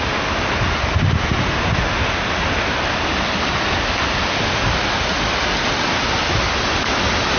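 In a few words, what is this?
waterfall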